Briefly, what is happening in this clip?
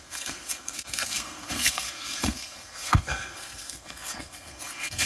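Walling stones knocking together and scraping on soil and rubble as a large base stone is bedded by hand. Two sharp stone-on-stone knocks.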